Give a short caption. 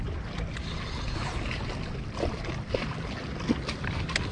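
Scattered clicks and knocks of fishing gear being handled on a boat deck over a steady low rumble of wind and water on the microphone.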